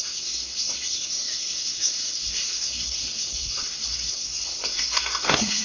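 Cooked chicken being torn apart by hand over a pot: faint soft tearing and small taps as pieces drop in, with a cluster of sharper clicks near the end, over a steady hiss.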